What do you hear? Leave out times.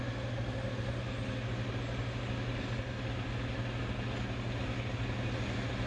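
Class 42 Warship diesel-hydraulic locomotive with its twin Maybach V12 engines under power, hauling a passenger train away from a station and approaching.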